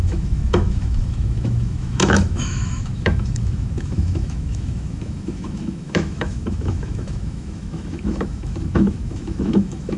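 Scattered clicks, taps and a short scrape of pliers and a screwdriver working a broken screw out of the plastic housing of a Polaris 280 pool cleaner, over a steady low rumble of wind on the microphone.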